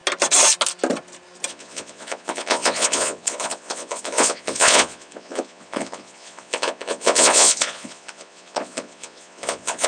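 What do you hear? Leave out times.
Irregular scraping, clicking and knocking as parts of a model railroad layout are taken apart and handled.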